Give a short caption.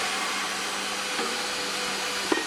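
A run of metalworking sounds on steel square tubing. First a portable band saw cuts the tubing.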